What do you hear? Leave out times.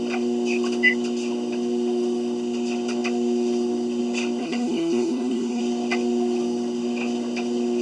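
Home treadmill running with a steady motor hum, with light clicks scattered through it.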